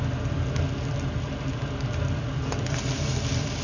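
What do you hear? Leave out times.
Mie goreng noodles sizzling as they are stir-fried in a hot wok, over a steady low rumble, with occasional light taps.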